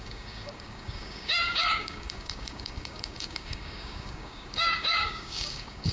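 An animal's short, high calls, two in quick succession about one and a half seconds in and two more near the end. Between them comes a quick run of about eight sharp clicks.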